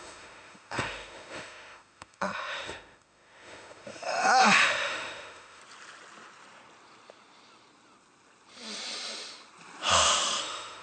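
A man breathing in deeply and sighing aloud: one loud sigh about halfway through slides down in pitch, with audible breaths before and after.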